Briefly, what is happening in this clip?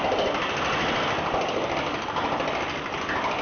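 Self-made power hammer running with rapid, continuous blows of its dies on a sheet of 20-gauge steel: a loud, fast metallic rattle that goes on steadily while the panel is shaped.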